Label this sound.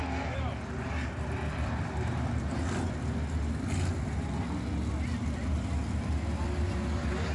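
race car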